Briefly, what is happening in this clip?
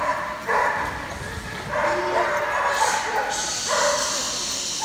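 A dog barking in repeated bursts, several times through the stretch.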